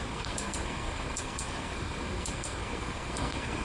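Computer mouse button clicked in quick pairs, about four times in a row, paging through a document; faint clicks over quiet room hiss.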